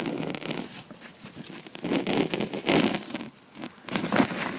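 Handling noise: rustling and scraping right at the microphone in several irregular bursts.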